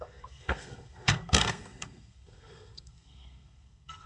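A few sharp plastic clicks and knocks from a toy X-Wing fighter and its action figure being handled and adjusted in the cockpit. The loudest come between about one and two seconds in.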